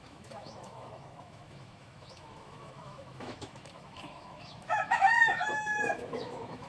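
A rooster crows once, about four and a half seconds in: one call of a little over a second, the loudest sound here.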